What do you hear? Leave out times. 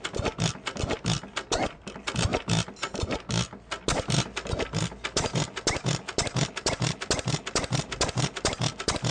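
Nishina 2.5 hp kerosene-fuelled OHV single-cylinder stationary engine running, described as in good tune, a rapid train of exhaust beats.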